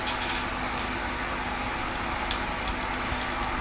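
Steady low room hum, with a few faint ticks from fingers handling and twisting stiff fluorocarbon fishing line.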